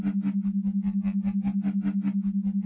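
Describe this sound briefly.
Brainwave-entrainment therapy audio.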